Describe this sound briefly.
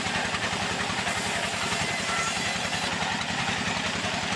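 Sawmill band saw running steadily while sawing mahogany: a constant mechanical drone with a fast low pulse under the hiss of the blade.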